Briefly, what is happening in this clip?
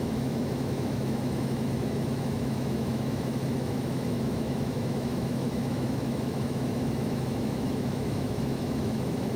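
Quest Kodiak 100's single Pratt & Whitney PT6A turboprop engine and propeller, heard from inside the cabin in flight: a loud, steady drone with a thin high whine above it that holds constant throughout.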